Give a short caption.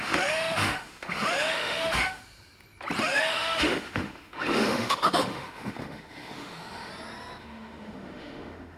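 Traxxas X-Maxx RC monster truck's brushless electric motor whining in a series of short throttle bursts, each rising and falling in pitch, while the upturned truck is rocked back onto its wheels.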